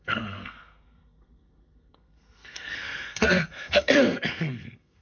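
A man clearing his throat briefly, then a longer rough throat-clearing and coughing with a few sharp clicks mixed in.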